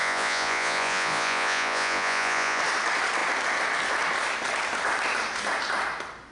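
Audience applauding steadily, the clapping dying away about six seconds in.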